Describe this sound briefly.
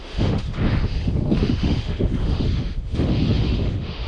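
Wind rumbling on the camera microphone, with irregular rustling and scraping of pine branches and bark as a climber moves near the top of the tree.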